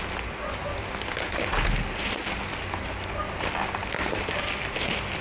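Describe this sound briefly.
Plastic bubble-wrap packaging crinkling and crackling as it is picked at and pulled open by hand, in irregular crackles with a few sharper clicks.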